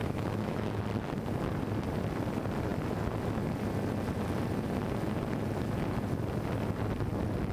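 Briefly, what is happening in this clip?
DJI Phantom 2 quadcopter's motors and propellers buzzing steadily in flight, mixed with wind rushing over the microphone.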